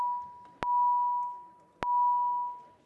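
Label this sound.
chime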